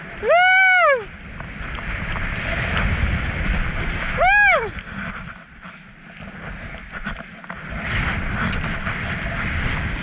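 Skis sliding and scraping over snow, with wind rushing on the helmet-mounted GoPro's microphone. Twice, about half a second in and again about four and a half seconds in, a short high call rises and falls in pitch.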